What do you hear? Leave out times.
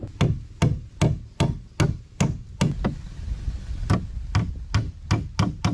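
Hammer blows on wood, nailing a plank into a wooden boat's frame.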